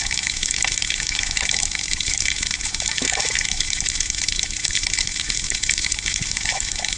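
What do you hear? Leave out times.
Underwater ambience picked up by an action camera submerged over a coral reef: a steady, high hiss with scattered sharp clicks and fainter ticks.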